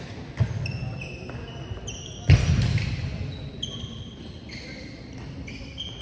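Court shoes squeaking on a gym floor in short high chirps, with scattered knocks and one loud sharp smack about two and a half seconds in, in a large echoing sports hall.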